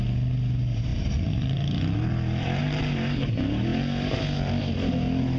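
Engine of a tube-frame off-road buggy revving up and dropping back several times as it crawls over a dirt mound and old tires.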